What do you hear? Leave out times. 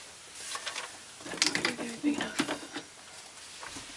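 Hands handling folded cotton binding fabric and an acrylic quilting ruler on a cutting mat. Soft rustling and light knocks.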